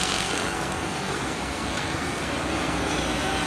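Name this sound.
jet airliner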